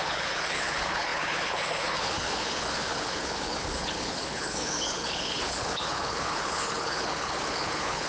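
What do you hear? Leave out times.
Outdoor ambience: small birds chirping again and again in short high notes over a steady background hiss.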